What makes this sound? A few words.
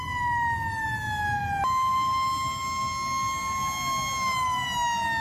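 siren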